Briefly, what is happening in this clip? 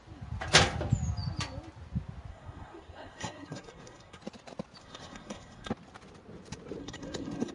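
Manual earth auger being worked in garden soil: scraping and grinding as it is twisted into the hole.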